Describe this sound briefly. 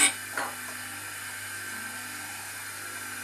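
Home-made tool and cutter grinder running with a steady low motor hum while a rotabroach's end teeth are reground.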